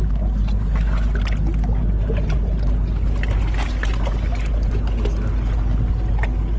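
Steady low wind rumble buffeting the camera microphone, with scattered light clicks and knocks.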